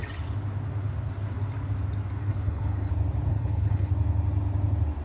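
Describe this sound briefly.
Milk poured from a ceramic mug into a stainless-steel saucepan.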